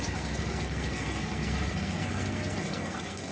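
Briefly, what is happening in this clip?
Rohu kalia gravy simmering and bubbling in an iron kadai as the fried fish pieces are laid into it.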